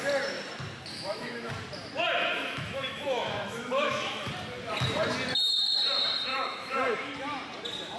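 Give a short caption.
Indoor basketball game.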